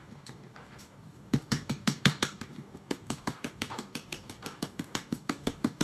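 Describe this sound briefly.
Small handheld powdered-sugar shaker cup being tapped by hand to dust sugar onto a tea towel.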